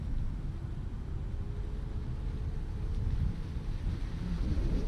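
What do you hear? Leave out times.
Wind buffeting the microphone.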